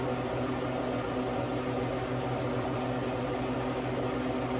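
Steady low mechanical hum that holds one pitch without change.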